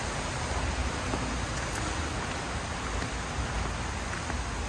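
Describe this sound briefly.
Small landscaped rock waterfalls splashing into a pond: a steady rushing of falling water.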